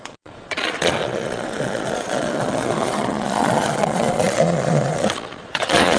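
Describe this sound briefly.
Skateboard wheels rolling over pavement, broken by about four sharp clacks of the board striking the ground as tricks are popped and landed.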